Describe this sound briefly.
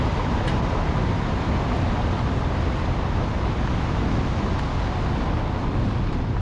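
Car driving on a dirt road: steady tyre and wind noise.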